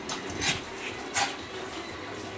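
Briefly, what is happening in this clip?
Two small dogs play-fighting.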